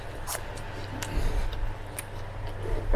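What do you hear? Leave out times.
Crisp crunching of a raw apple being bitten and chewed close to a clip-on microphone.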